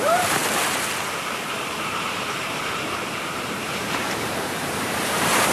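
Steady rush and hiss of water under a tube raft sliding through a water-slide flume and enclosed tube, growing louder near the end. A rider gives a couple of brief whoops right at the start.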